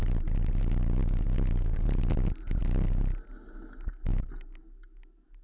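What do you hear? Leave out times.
Wind buffeting the microphone of a bicycle-mounted camera while riding, loud and heavy in the low end.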